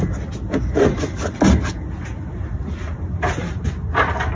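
A few light knocks and clicks of a hard plastic air box housing and intake parts being handled and set in place in an engine bay, the loudest a sharp knock about one and a half seconds in.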